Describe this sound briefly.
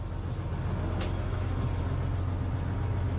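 Bizon combine harvester's diesel engine running steadily, heard from inside the cab.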